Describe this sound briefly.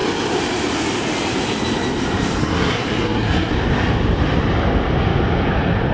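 Boeing 767 twin jet engines at takeoff power during the takeoff roll and liftoff, growing steadily louder as the airliner comes past.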